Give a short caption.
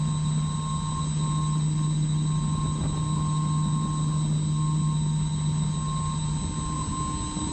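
Twin electric motors and propellers of a MyTwinDream FPV model plane running at steady throttle, heard from on board.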